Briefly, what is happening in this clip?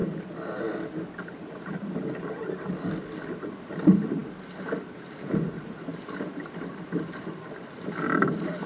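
Choppy water splashing and slapping against the hull of a small sailing dinghy under way.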